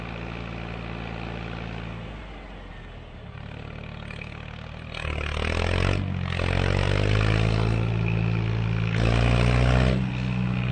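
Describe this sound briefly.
John Deere 1020 tractor's three-cylinder gasoline engine pulling uphill, heard close by its upright exhaust stack.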